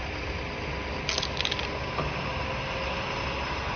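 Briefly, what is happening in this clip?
Excavator's engine running steadily as it works in a pile of storm-wrecked building debris.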